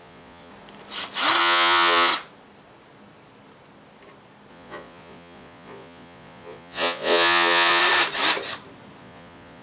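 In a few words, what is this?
drill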